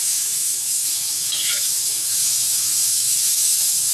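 Margarine sizzling as it melts in a hot metal wok, stirred with a spatula. One sharp tap of the utensil against the pan comes about one and a half seconds in.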